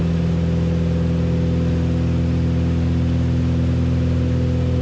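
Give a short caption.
Twin six-cylinder piston engines and propellers of a Beechcraft Baron B55 in flight, heard from inside the cabin as a steady, unchanging drone.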